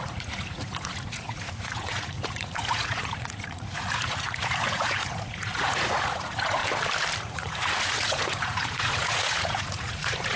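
Bare feet splashing through shallow standing water in wet grass, one uneven step after another, roughly every half second to a second.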